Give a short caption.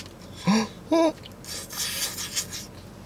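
Close-up chewing and biting of crunchy fried onion rings and a cheeseburger, with small crackling crunches throughout.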